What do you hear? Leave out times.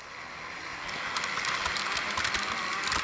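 A pack of motocross dirt bikes racing, heard from a rider's on-board camera.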